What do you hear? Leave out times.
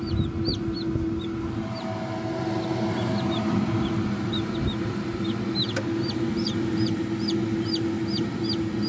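Bantam chicks peeping.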